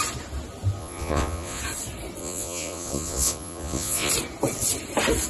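Hands pressing and smoothing damp rice-bran pickling bed (nukadoko) over a buried piece of Chinese yam in a ceramic pickling container: faint soft rubbing and crumbling, with a few scattered light knocks, the sharpest just over a second in.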